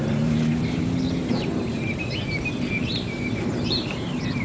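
Birds chirping faintly in the background, short quick calls repeating throughout, with a faint low hum in the first second and a half.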